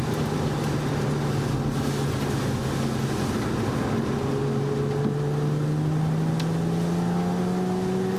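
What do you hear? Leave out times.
Porsche flat-six engine heard from inside the cabin.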